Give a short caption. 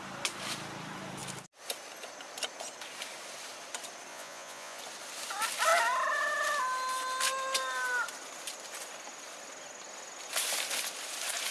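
Sugarcane stalks and dry cane leaves rustling, crackling and snapping as they are pulled and broken by hand, in sharp irregular clicks.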